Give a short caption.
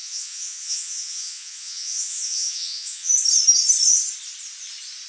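Forest songbirds singing and calling.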